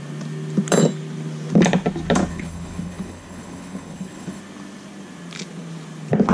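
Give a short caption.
Small hand tools and metal shock parts clicking and knocking against the workbench during hand assembly of RC crawler shocks.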